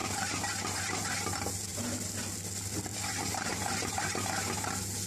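Long metal spoon scraping and clinking against a black frying pan as egg fried rice is tossed and stirred, over a sizzle from the hot pan and a steady low hum.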